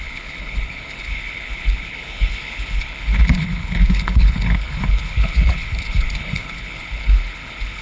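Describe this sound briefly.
Wind buffeting the microphone of a camera moving along the beach: an irregular low rumble of thumps over a steady hiss.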